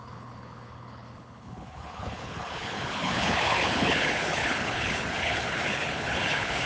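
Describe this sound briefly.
CrossCountry Class 170 Turbostar diesel multiple unit running into the platform and standing, its underfloor diesel engines humming steadily, with a couple of short thumps.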